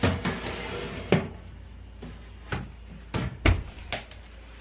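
A glass baking dish and the oven rack scraping as they are pushed into an oven, ending in a sharp knock. Then a few knocks and a heavier clunk as the oven door is swung shut.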